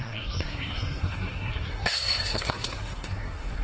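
A disc hits the metal chains of a disc golf basket about two seconds in, setting them jingling and rattling for about a second. Birds chirp over a low steady background rumble.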